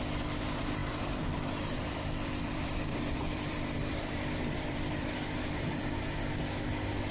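Steady low mechanical hum with a constant hiss over it, unchanging throughout.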